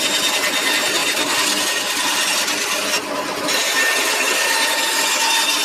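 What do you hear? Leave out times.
Band saw running and cutting through a wooden board, its blade rasping through the wood over a steady motor whine. The cutting sound lets up briefly a few times as cuts end and new ones begin.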